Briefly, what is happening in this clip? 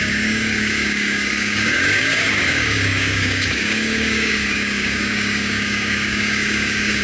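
ATV engine running under way, its pitch rising and falling with the throttle.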